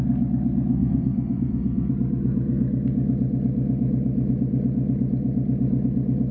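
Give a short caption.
2024 Ford Mustang GT's 5.0-litre V8 through a Corsa Extreme active cat-back exhaust with a double H-pipe, running a steady cold-start high idle.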